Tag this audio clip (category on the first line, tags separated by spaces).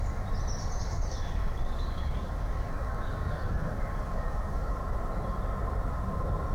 Soundscapes > Nature
phenological-recording meadow